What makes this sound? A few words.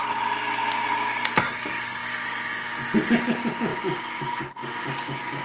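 die-cut machine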